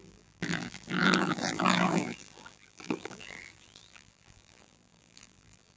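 Italian Greyhound growling, loud, starting about a second in and lasting about a second and a half, with a short sharp sound about three seconds in.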